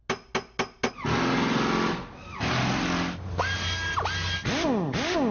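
A few sharp clicks, then a power drill's motor running and revving up and down several times near the end, its pitch rising and falling with each pull of the trigger.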